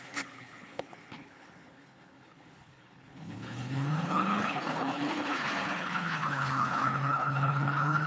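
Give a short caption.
A Chevy pickup's 5.3-litre V8 revving up and down over and over as the truck spins donuts, with its tyres spinning and skidding in the dust.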